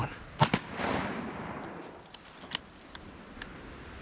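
Two shotgun blasts fired almost together, about half a second in, to flush a large group of ducks off a pond. A rushing wash of sound follows and fades over about a second and a half.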